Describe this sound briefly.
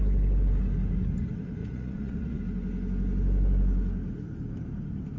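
A car driving, its engine running steadily.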